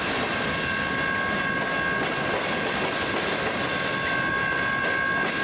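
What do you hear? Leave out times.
Freight train's open-top rock cars rolling past on the rails, wheels clacking over the joints.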